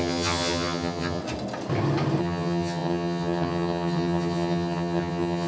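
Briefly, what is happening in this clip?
Coffee roaster's cooling tray running, its stirring arms turning over a perforated steel tray with a steady motor and fan hum. Roasted beans rattle and scrape across the tray as they are swept out.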